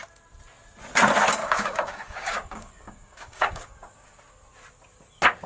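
Handling noise: a loud rustling, scraping burst starting about half a second in and lasting about a second and a half, then a few sharp knocks, the loudest near the end.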